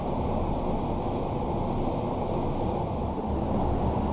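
Steady rushing of high water pouring through a concrete overflow culvert into the pool below, an even low-pitched wash of water noise.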